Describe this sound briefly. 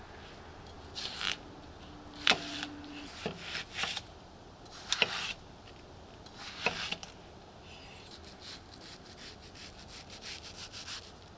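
Chef's knife cutting a watermelon on a wooden cutting board: separate knocks and crunches as the blade goes through the rind and strikes the board, about nine in all, spread out with pauses between them.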